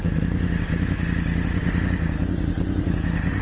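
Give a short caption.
2009 Yamaha R1's crossplane inline-four engine: a few clicks.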